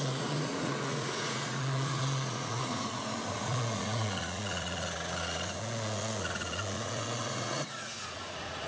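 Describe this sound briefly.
International super farm pulling tractor's turbocharged diesel engine running hard under load while pulling the sled.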